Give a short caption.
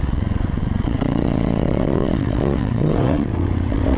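Dirt bike engine running as the bike is ridden along a dirt trail, its pitch rising and falling again and again as the throttle is worked.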